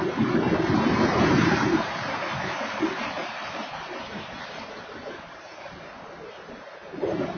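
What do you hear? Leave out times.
Freight train cars rolling past a crossing: a steady rumbling and rattling of wheels on rail, picked up by an outdoor security camera's microphone.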